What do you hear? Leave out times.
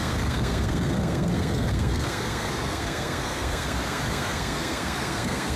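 A mountain burn in spate with thawing snowmelt, rushing loudly and steadily over rocks close by.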